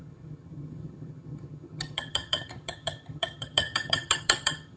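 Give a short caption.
Small wire whisk beating batter in a ceramic bowl.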